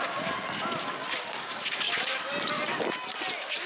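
Players' and onlookers' voices calling out over running footsteps on a concrete basketball court, with scattered sharp knocks and one louder knock about two and a half seconds in.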